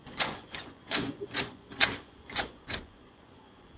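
Keystrokes on a computer keyboard: about ten irregular taps over the first three seconds, then the typing stops.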